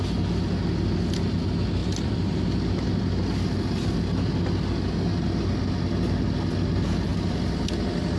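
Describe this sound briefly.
A motor running steadily with an even low hum, with a few faint clicks.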